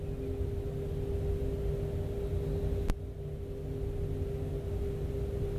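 Steady engine-room machinery hum: a low rumble carrying one constant steady tone. A single sharp click comes about three seconds in.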